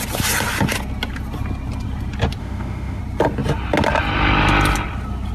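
Clicks and taps of a hand working the buttons and knobs of a Hyundai Elantra's climate control panel, over a steady low hum in the car's cabin. A brief rushing noise swells and fades about four and a half seconds in.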